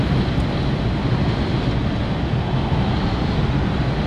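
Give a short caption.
DAF XG+ truck cruising at motorway speed, heard from inside the cab: a steady engine drone under tyre and wind noise.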